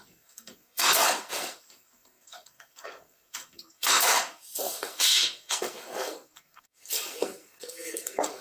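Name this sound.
air blow gun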